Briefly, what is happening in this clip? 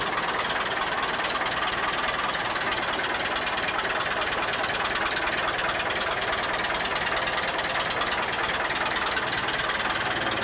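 Massey Ferguson 30 Industrial tractor's diesel engine running steadily.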